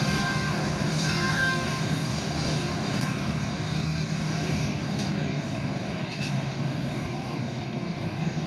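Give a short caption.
Diesel switcher locomotives running at low speed, a steady engine drone.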